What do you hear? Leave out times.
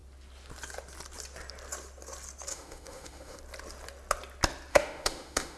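Wire whisk stirring thick batter in a stainless steel bowl: faint soft stirring noise.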